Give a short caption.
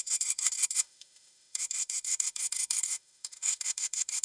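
Hand file rasping across the steel head of an old fireman's axe held in a vise, in quick repeated strokes.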